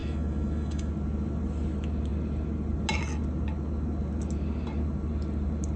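A metal spoon clinks once against a ceramic soup bowl about three seconds in, with a brief ring, amid a few fainter ticks and a steady low hum.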